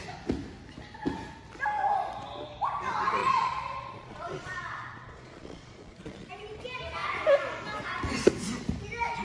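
Children's voices calling out, with a few dull thumps of bodies on a wrestling mat, the sharpest near the end.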